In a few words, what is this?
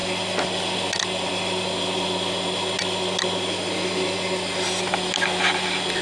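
clicks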